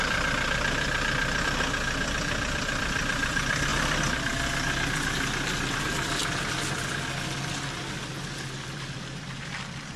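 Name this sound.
car engine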